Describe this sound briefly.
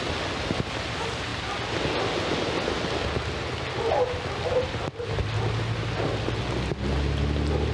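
Steady rain falling on wet paving over a low steady hum.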